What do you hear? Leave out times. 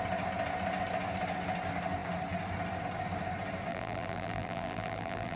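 Pellet snack production line machinery running: a steady mechanical hum with a constant high whine.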